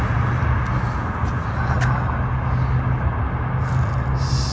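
Downtown outdoor ambience: steady traffic noise under a constant low hum, with a single sharp click about two seconds in and brief hissing near the end.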